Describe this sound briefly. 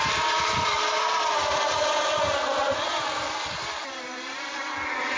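Admit Jet Armor electric dirt bike doing a burnout: its electric motor whines as the rear tyre spins on the asphalt.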